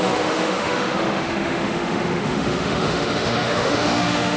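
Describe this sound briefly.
Several vintage racing go-karts with flathead single-cylinder four-stroke engines running at race speed, more than one engine at once, their pitch rising and falling as the karts pass and work through the corners.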